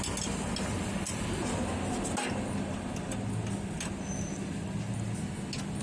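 Scattered small metal clicks and taps of a spanner and terminal nut as the heater (glow plug) wire is fastened on a diesel engine's cylinder head, the sharpest about two seconds in, over a steady low hum.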